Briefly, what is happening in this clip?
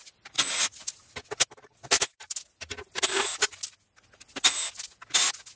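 Ratchet on a long extension clicking in a run of short bursts, about fifteen in all, as the T40 Torx bolts holding the ZF 8HP70 automatic transmission's sump are undone.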